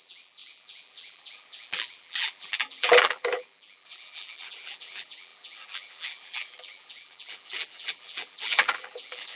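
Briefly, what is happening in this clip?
A knife blade shaving and scraping bamboo in short irregular strokes, ending in a fast run of louder scraping strokes. Insects trill steadily behind.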